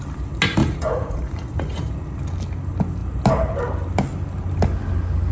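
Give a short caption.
Metal ladle stirring a stainless steel pot of simmering soup, with scattered clinks and knocks against the pot.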